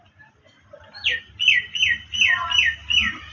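A bird chirping: a run of about six quick, high chirps, each falling in pitch, starting a little over half a second in and ending shortly before the close.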